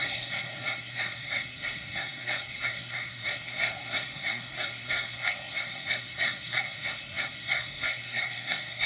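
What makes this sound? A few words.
model steam locomotive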